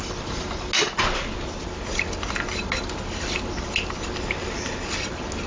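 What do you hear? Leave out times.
Scattered light clinks and knocks of kitchenware as a wet egg mixture is poured from a glass bowl into a stainless steel mixing bowl of flour and diced apples.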